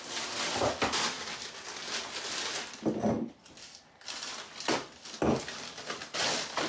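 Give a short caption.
Kitchen handling noises: steady rustling and crinkling, broken by several sharp knocks and clinks of glassware on the counter.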